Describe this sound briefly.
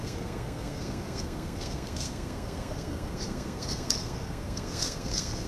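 A deer's hooves crunching and rustling through dry fallen leaves close to a trail camera.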